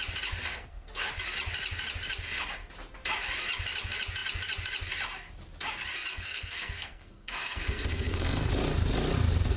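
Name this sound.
motorcycle engine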